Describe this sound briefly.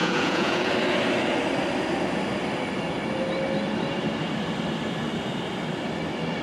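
Avanti West Coast Class 390 Pendolino electric train pulling out along the platform, with a steady electric whine over rumbling wheels and a couple of swells as coaches pass.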